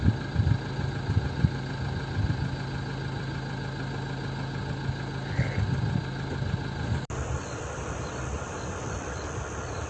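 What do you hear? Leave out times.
A vehicle engine idling steadily.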